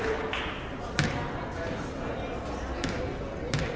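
A basketball bouncing twice on a hardwood gym floor, about a second in and again near the end, over a murmur of crowd voices.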